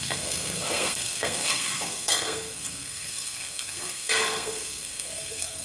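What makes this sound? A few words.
spatula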